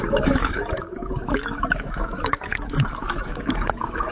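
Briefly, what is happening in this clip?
Scuba diver breathing through a regulator underwater: a long hissing inhale and a crackling bubbling exhale.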